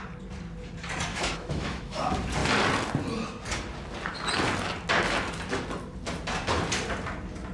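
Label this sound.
door rattling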